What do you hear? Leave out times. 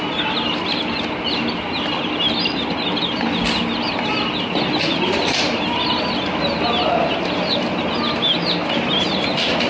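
Many young chicken chicks peeping continuously, a dense chorus of short high cheeps, over a steady low hum, with a few light knocks.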